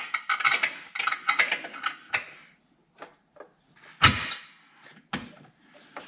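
Hands working rubber hoses and plastic fittings in a car's engine bay while fitting an oil catch can: a couple of seconds of scraping and rustling, then scattered clicks, with a sharp knock about three and a half seconds in and a smaller one about a second later.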